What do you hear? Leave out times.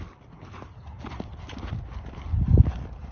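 Horse's hooves striking the ground in a running series of clip-clops.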